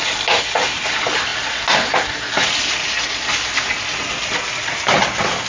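Minced meat and chopped onions sizzling in a nonstick wok on lowered heat while a wooden spatula stirs and breaks up the meat. The spatula scrapes and knocks against the pan a few times, loudest about two seconds in.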